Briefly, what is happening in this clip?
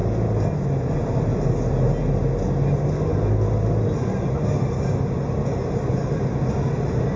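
Dense, slow city traffic: a steady low rumble of motorcycle and car engines close by, with road noise.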